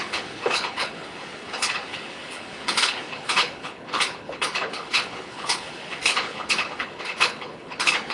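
Irregular metallic clinks and clanks of hand tools and parts against the steel frame of a walk-behind paddy reaper being assembled, about one to three a second.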